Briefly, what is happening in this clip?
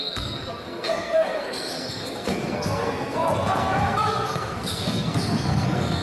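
Basketball game sound in an echoing gymnasium: a ball dribbling on the hardwood, sneakers squeaking and players' and spectators' voices.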